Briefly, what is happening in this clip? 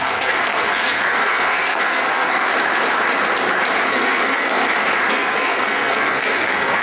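Audience applauding: many hands clapping together.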